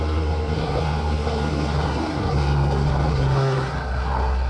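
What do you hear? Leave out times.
Four-engine C-130 Hercules turboprop at takeoff power, its engines and propellers making a steady low drone.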